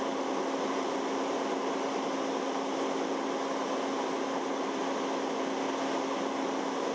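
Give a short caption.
Fire truck engine and water pump running steadily during a pumping operation: an even drone with a constant hum.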